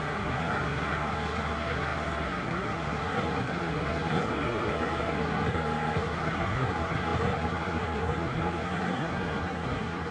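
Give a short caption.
Farm tractor's diesel engine running steadily under load as it pulls a loaded trailer through mud, with a steady whine held over the engine note.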